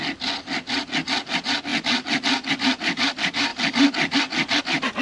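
Hand saw cutting through a dry branch in quick, even back-and-forth strokes.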